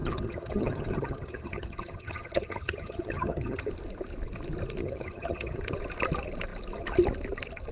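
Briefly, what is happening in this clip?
Water movement heard underwater.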